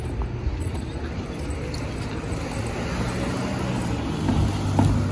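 Town street ambience with a car driving past, loudest about four and a half seconds in.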